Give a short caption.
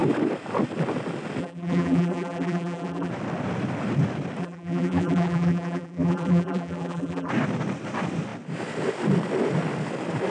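Wind buffeting the microphone on a 50cc moped being ridden along a road, a dense rushing noise heaviest in the low end.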